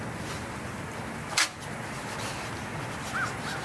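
A single sharp, loud click about one and a half seconds in, with a brief ringing tail, followed near the end by three or four faint, short, rising-and-falling chirps.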